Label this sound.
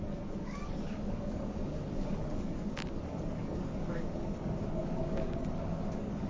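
bus horn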